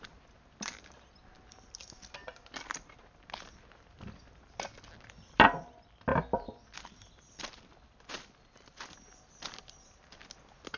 tallinn, kopli, walk along an unused track, on concrete covers over manhole
Tallinn, Estonia, 7 July 2011, 10:10